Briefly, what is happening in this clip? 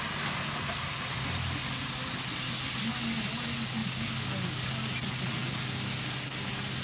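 A steady low mechanical hum, engine-like, over an even hiss.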